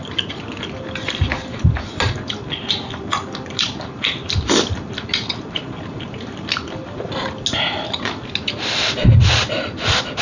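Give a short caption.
Close-miked eating of ramen noodles: many short clicks and wet mouth smacks of chewing and chopsticks.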